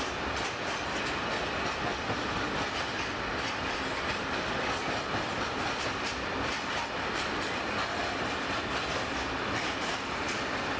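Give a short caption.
Freight train of covered hopper wagons rolling through the station. Steady rail noise with the clicking of wheels over rail joints throughout.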